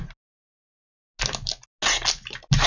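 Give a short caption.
A small cardboard trading-card box being handled and its inner tray slid out of the sleeve: a series of short scrapes and light clacks of cardboard and plastic card holders.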